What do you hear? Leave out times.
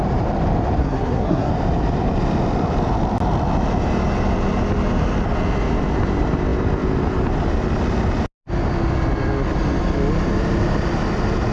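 Honda CRF250 dirt bike being ridden, its single-cylinder engine running under a steady rush of wind and road noise.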